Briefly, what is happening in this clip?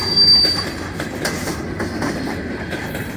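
Railroad cars rolling past with a steady rumble and wheels clicking over rail joints.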